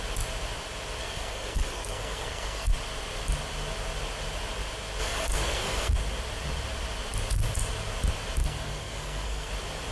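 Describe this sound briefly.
Sparse, irregular clicks and soft knocks, a dozen or more at uneven spacing, over a faint steady hum.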